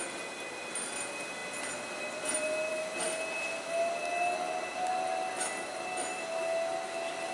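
Hong Kong double-decker electric tram running past on its street rails: a steady whine that slowly rises in pitch over the running noise, with a few sharp clicks scattered through.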